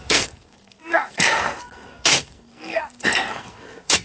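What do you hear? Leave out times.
Shovel digging into sandy soil.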